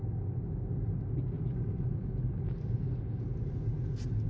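Road noise heard from inside a moving car: a steady low rumble of engine and tyres.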